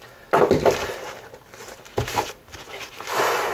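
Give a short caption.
Cardboard box and its contents being handled: a small click.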